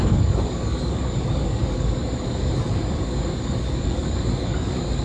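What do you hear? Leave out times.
Caltrain passenger train running along the track, heard from inside the car: a steady rumble of wheels on rail with a constant hum.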